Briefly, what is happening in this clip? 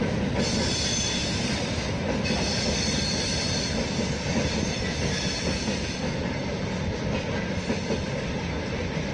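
Container freight train wagons rolling along the rails in a steady rumble.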